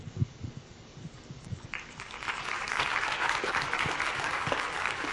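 Audience applauding in a hall, starting about two seconds in and carrying on.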